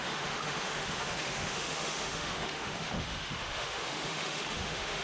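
Bicycle tyres crunching over a gravel road as a large group of riders passes, a steady dense rushing noise with scattered small clicks of stones, with wind buffeting the microphone.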